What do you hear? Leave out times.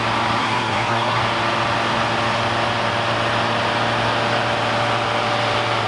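Massey Ferguson 1505's Caterpillar 3208 V8 diesel running steadily under load as the tractor drags a weight-transfer pulling sled, the engine note holding level.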